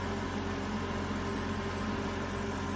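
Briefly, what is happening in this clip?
SkyJack ZB2044 telehandler's Cummins diesel engine idling.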